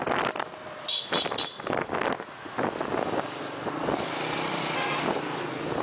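Street traffic heard from the back of a moving motorbike, with rough wind buffeting on the microphone. About half a second in there is a quick run of three short, high-pitched rings or toots.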